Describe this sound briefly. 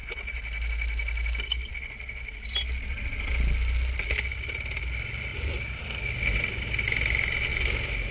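Vintage snowmobile engine running continuously under way, its level swelling and easing a little as the sled rides through the snow.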